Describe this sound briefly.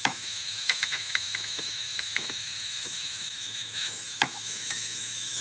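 Compressed air hissing out of a Mercedes W164 AIRMATIC front air strut as its airline fitting is unscrewed with a spanner, the air spring depressurising.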